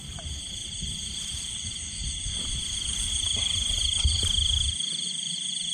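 Steady, pulsing chorus of calling insects and frogs. A low rumble on the microphone stops about four and a half seconds in, and there is a single knock just before it.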